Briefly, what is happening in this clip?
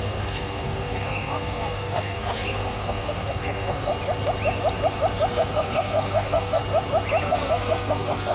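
African bush chorus at a waterhole.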